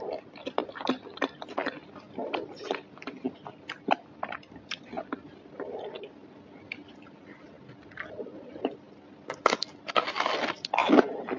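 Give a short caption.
Close-miked chewing and biting of macaroni and cheese and breaded chicken nuggets: a steady run of wet mouth clicks.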